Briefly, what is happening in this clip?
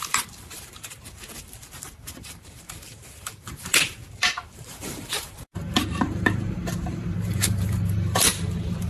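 Scattered small metal clicks and taps of pliers working a cotter pin out of a motorcycle's linkage, a few sharper ticks standing out.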